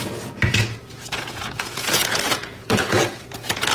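Plastic base-ten blocks clacking as they are swept and dropped into a zip-top plastic bag, with the bag crinkling. A few sharp clacks stand out, one about a second in and two close together about three quarters of the way through.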